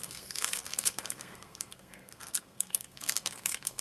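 Plastic candy bag crinkling in irregular crackles as someone handles it, working to get it open.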